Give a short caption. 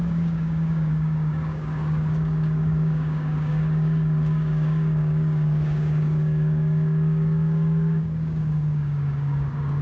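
Race car engine heard from inside the car under hard acceleration. Its pitch climbs slowly through the gears.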